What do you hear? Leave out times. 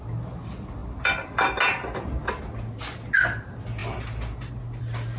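Scattered metallic clicks and knocks of hand tools as a long holding bar and wrench are set on a camshaft sprocket nut to loosen it, five or so sharp knocks spread out, over a low steady hum.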